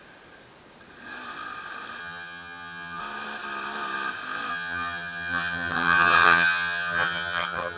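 Dirt bike engine revving up and down under load as it climbs a steep hill, growing louder as it comes closer, with a few sharp knocks near the end.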